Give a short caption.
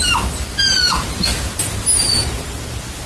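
Cairn terrier whimpering softly in about six short, high whines, each dropping in pitch. The dog is eager, excited at the thought of going out.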